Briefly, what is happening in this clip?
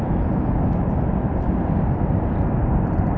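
Steady wind noise buffeting a head-mounted camera's microphone beside rippling water.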